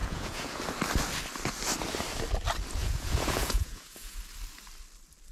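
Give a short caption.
Footsteps and handling noises on thin, wet ice at a fishing hole: irregular stretches of shuffling and scraping with scattered clicks, broken by quieter pauses.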